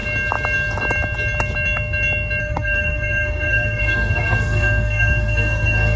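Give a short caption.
Railway crossing bell ringing steadily while the crossing lights flash. Under it, the low rumble of an approaching freight train led by a CN EMD SD70M-2 locomotive grows slowly louder.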